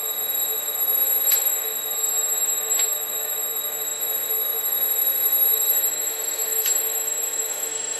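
FANUC industrial robot arm's servo motors running as it is jogged slowly down, giving a steady high-pitched electrical whine over a lower hum. A few faint clicks sound through it, spaced a second or more apart.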